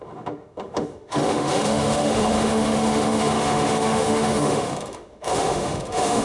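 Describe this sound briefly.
Milwaukee cordless electric ratchet whirring as it backs out a 1/2-inch hood-hinge bolt.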